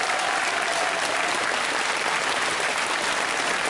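Theatre audience applauding, joined by the cast on stage: dense, steady clapping.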